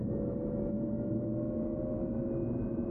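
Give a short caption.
Seoul Metro 8000 series train's GEC Alsthom GTO-VVVF traction inverter and motors whining as the train accelerates.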